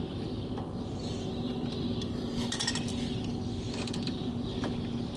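Pliers cutting through the thin metal wire rod of a car door lock mechanism: a short burst of sharp metallic clicks and snaps a little under three seconds in, with a few lighter clinks about a second later.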